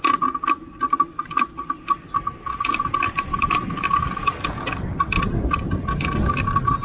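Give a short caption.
Bicycle ticking and rattling while being ridden: many irregular sharp clicks over a steady high whine.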